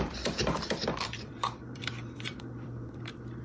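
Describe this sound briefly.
Hand-pressed plunger food chopper chopping onion in its glass jar.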